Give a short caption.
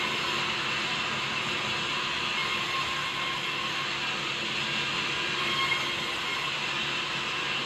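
Large sawmill band saw running steadily while boards of soft timber are pushed through it and ripped into planks: a continuous, even mechanical sound with several steady high tones and no break.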